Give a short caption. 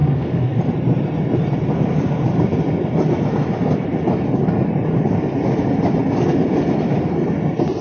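Karachi Circular Railway passenger train running along the track, heard from on board: a steady rumble of the moving coach with wheels clicking over the rails.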